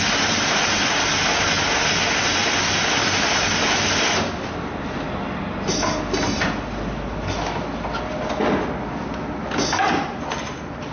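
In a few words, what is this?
sewing machine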